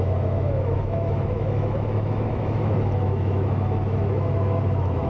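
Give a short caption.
Car engine and road noise heard from inside the cabin while driving at low speed.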